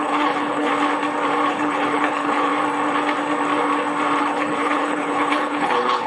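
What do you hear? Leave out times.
1950s pillar drill starting suddenly and running in its high-torque gear, a twist drill boring into thick steel.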